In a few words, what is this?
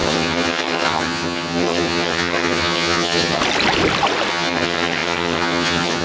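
water splashing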